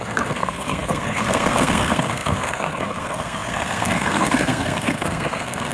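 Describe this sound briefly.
RC car driving over gravel and dry leaves: tyres crunching and rattling on the stones, with scattered clicks. The sound swells and fades several times as the car runs closer and farther.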